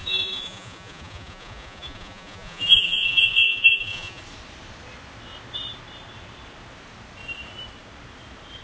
Ext Mumbai City Traffic Ambience
Recording of afternoon traffic in Mumbai city. Recorded from a building balcony 20 storeys high.